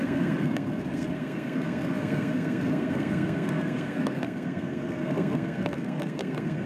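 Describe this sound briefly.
Cabin noise of a Boeing 737-700 climbing after takeoff: its CFM56-7B jet engines and the airflow make a loud, steady rumble.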